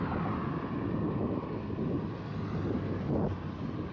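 Wind buffeting the microphone of a camera carried on a moving bicycle, a loud, steady rushing noise.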